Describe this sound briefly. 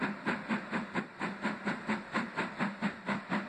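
BR Standard Class 4MT 2-6-4 tank steam locomotive working hard up a steep gradient.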